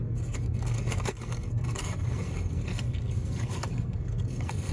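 Styrofoam takeout containers being handled inside a plastic bag: foam and plastic scraping and crackling, with a sharp snap about a second in. Under it runs a steady low car rumble.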